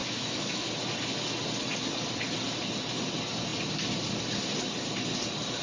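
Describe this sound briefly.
Shower water spraying steadily from the showerhead onto the bather and the tiled stall.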